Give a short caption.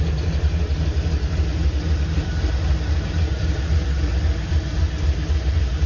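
A 1955 GMC pickup's V8 engine, rated at over 500 bhp, idling steadily and loud, low-pitched with no revving.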